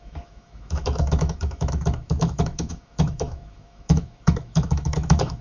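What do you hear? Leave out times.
Typing on a computer keyboard.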